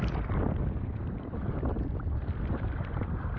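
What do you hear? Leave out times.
Heavy wind buffeting the microphone over the rush and slap of water under a kiteboard riding at speed, gusting up and down without a break.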